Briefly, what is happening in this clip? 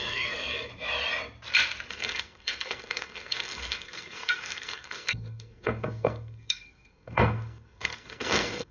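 Steel linear guide rails, bearing carriages and stepper motors being handled and set down on a plywood board: a string of metallic clinks and knocks, with a few stretches of rubbing and rustling as parts and taped parcels are moved.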